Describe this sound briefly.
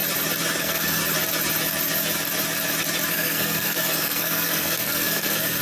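Mamod MM2 toy steam engine, with a single oscillating cylinder, running at full speed: a steady, fast, even running sound with hiss.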